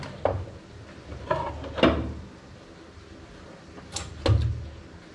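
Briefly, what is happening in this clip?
Microwave oven running with a steady low hum.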